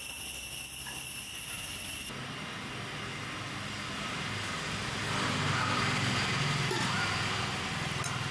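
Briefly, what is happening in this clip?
Outdoor wood-fire cooking sounds: a clay pot of tamarind water with shallots and dried chillies boiling under a low, even rumble, a few sharp clinks scattered through it, and a steady high whine in the background.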